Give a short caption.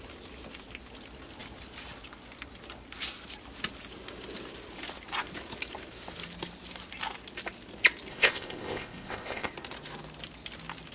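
Four-week-old Pomeranian puppies eating canned puppy food together from one bowl: wet smacking and lapping heard as irregular sharp clicks.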